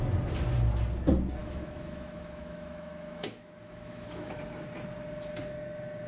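Inside a Duewag M6D tram: a low rumble ends with a thump about one and a half seconds in, then a steady electrical hum with a single tone while the tram stands, broken by sharp clicks, as the red folding passenger doors swing shut.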